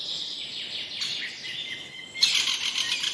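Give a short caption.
Several woodland birds singing, with overlapping warbling and trilling phrases coming and going.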